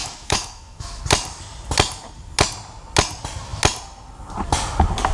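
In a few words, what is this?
paintball marker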